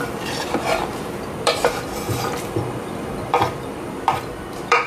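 A kitchen knife scraping diced potatoes across a wooden cutting board into a saucepan of water, with a handful of sharp clacks as the knife and board knock against the metal pot.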